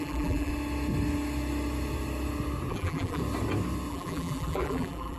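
JCB JS220LC 22-tonne tracked excavator running, its engine humming steadily while the arm and bucket are moved. A run of metallic clicks and knocks comes about two and a half to three and a half seconds in, and a single sharper knock about four and a half seconds in.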